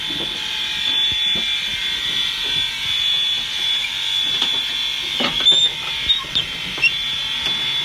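Steady high hiss and whine of steam in the cab of a coal-fired K-36 steam locomotive. A little past halfway comes a quick run of sharp metallic clanks as the firebox door is worked open onto the fire.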